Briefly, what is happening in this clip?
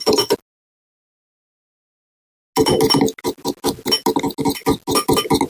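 Wire whisk stirring thick cream cheese batter in a glass bowl: quiet, rapid clinking taps of the wires against the glass.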